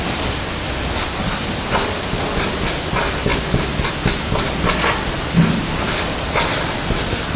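Felt-tip marker writing on paper: faint, short scratchy strokes coming in quick irregular runs.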